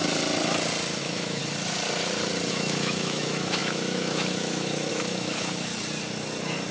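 A steady motor drone, like an engine running without a break, with a few faint ticks.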